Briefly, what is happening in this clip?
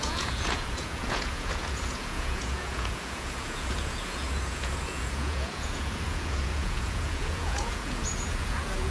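Light rustling of tent fabric and a few small clicks as a dome tent's poles and clips are handled, over a low, uneven rumble of wind on the microphone.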